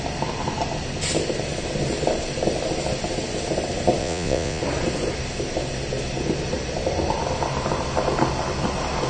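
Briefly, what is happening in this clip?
Aluminium stovetop moka pot on a gas flame, gurgling and sputtering as the last of the coffee is forced up into its upper chamber, the sign that the brew is finishing. A few light metal clicks come as the hinged lid is shut.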